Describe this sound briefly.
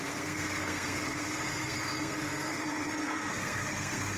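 Komatsu hydraulic excavator's diesel engine running under load.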